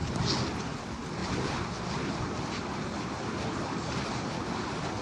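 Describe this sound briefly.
Wind buffeting the microphone.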